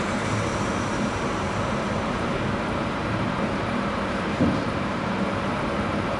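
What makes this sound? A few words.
room tone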